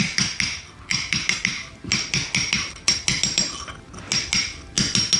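Hammer tapping in quick bursts of about five light strikes, each with a bright clink, as the cut floor tile is chipped up off the concrete slab.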